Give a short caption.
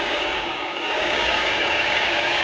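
Electric pump whirring steadily while it circulates hot cleaning water through the brewing equipment's CIP wash loop, running with the valve open so no pressure builds.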